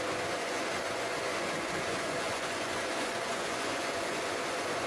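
Steady whooshing hum of running workshop machinery, with a couple of constant humming tones beneath it.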